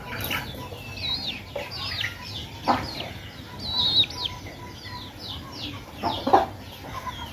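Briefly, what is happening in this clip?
Young chickens peeping and clucking: many short, high, falling peeps throughout, with a few louder low clucks at uneven intervals.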